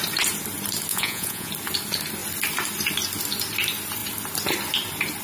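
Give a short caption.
Besan batter tikkis shallow-frying in hot oil on a tawa: a steady sizzle full of quick, sharp crackles and pops.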